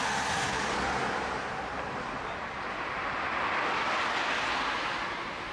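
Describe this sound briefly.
Road traffic on a street.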